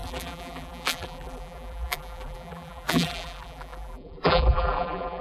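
EK Archery Cobra System Adder crossbow with a 180 lb limb being handled and shot. Light clicks come first, then a sharp snap about three seconds in, and a louder snap a second and a half later that dies away over about a second.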